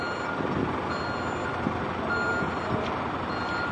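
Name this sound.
reversing alarm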